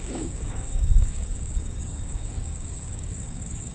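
Insects trilling in a steady, high-pitched drone, with a brief low rumble about a second in.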